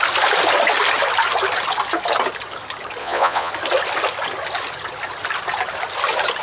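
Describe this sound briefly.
Small waves lapping and splashing against the hull of a wooden rowing boat, quiet and irregular.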